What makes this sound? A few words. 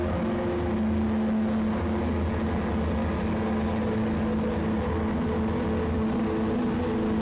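rock band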